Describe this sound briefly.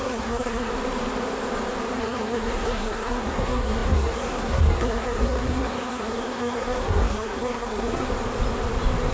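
Honeybee swarm buzzing, a steady many-toned hum as the bees crowd over a bait hive's entrance holes and file into the swarm trap. A low rumble comes and goes underneath.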